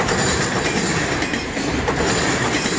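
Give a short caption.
Freight cars of a CN mixed freight train rolling past, with steel wheels running on the rails.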